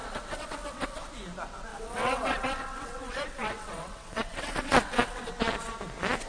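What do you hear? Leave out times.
A man's voice singing or chanting repente verse, wavering and sliding in pitch.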